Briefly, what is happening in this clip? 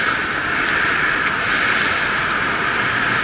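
Steady city street traffic noise picked up by a helmet camera.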